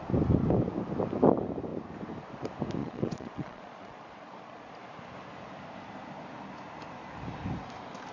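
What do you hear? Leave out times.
Wind buffeting the microphone in irregular low bursts.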